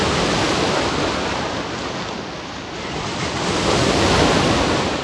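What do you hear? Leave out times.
Adriatic sea waves washing onto the shore.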